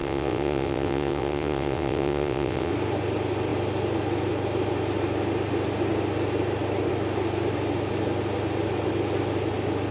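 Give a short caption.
Welding machine running steadily under load, a constant hum and fan drone as it drives heavy current through a 2.5 mm copper cable.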